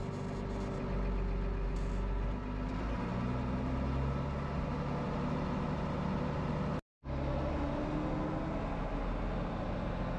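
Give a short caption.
Old farm tractor's engine running steadily as the tractor drives off in first gear.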